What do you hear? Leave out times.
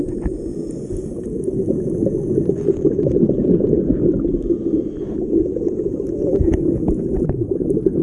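Underwater sound picked up by a camera in a waterproof housing: a dense, muffled low rush and gurgle of water, with scattered sharp clicks and a faint high whine.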